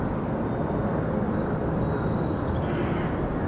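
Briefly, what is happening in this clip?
Lakeside outdoor ambience.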